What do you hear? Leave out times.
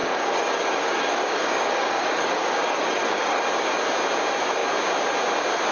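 Eurocopter EC135 twin-turbine helicopter in forward flight: a steady, even rush of turbine and rotor noise with faint steady whines, unchanging throughout.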